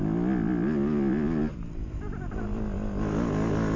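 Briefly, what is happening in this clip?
Yamaha enduro dirt bike engine pulling up a hill climb, the revs rising and falling with the throttle.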